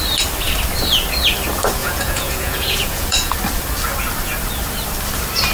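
A metal spoon clinking and scraping against a plate a few times while eating, with birds chirping in the background: a few short falling chirps about half a second in.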